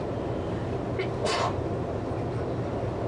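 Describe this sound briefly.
Nankai 30000 series electric train standing stopped at a platform, its onboard equipment giving a steady hum with one constant tone.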